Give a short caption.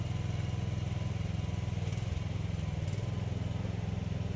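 Chery one-ton mini excavator's Briggs & Stratton 13.5 hp engine running steadily under load as the boom and bucket dig.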